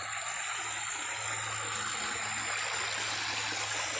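Shallow stream running and trickling over rocks, a steady rush of water with a constant low hum underneath.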